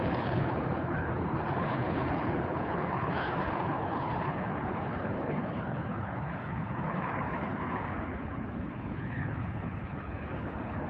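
Loud, steady jet noise from an F-35B fighter hovering low on its lift fan and downward-swivelled exhaust nozzle.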